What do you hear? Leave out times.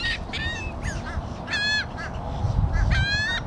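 A flock of laughing gulls calling almost without pause, many short nasal calls overlapping.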